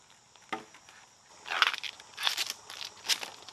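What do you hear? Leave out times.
Scattered sharp snaps and clicks of dry bamboo being handled.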